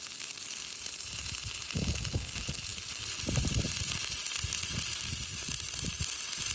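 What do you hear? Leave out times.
Stick-welding arc of a 7014 electrode running a horizontal bead: a steady crackling sizzle that starts as the arc is struck and burns on evenly.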